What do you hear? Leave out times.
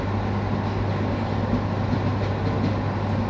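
Electric train running on the rails, heard from inside the front car: a steady low hum under rumbling wheel-on-rail noise, with a few sharp clicks, getting slowly quieter.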